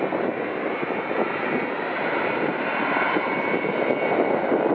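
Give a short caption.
Jet engine noise from a Boeing E-3A AWACS and its four TF33 turbofans.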